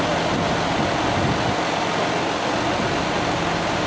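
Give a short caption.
Fire engine's pump and engine running at a steady drone, with a broad hiss of water spraying from a hose.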